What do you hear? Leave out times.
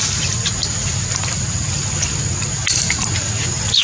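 Four quick high chirping calls from a small animal, each falling in pitch, over a steady high whine and a low background hum.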